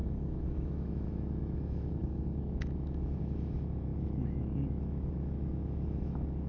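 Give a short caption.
Maxpeedingrods 3500-watt portable generator running steadily, a constant engine hum that does not change in pitch.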